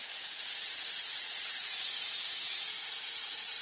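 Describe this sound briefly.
Electric angle grinder fitted with a sanding pad running steadily as it sands and shapes a wooden handle; its high whine wavers slightly in pitch as the pad bears on the wood.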